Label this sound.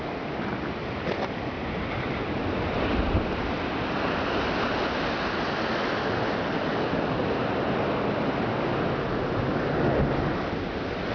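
ocean waves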